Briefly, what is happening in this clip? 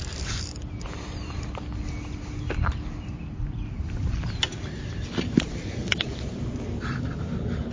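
A hooked largemouth bass splashing and thrashing at the water's surface as it is played toward the bank, over rustling and handling noise.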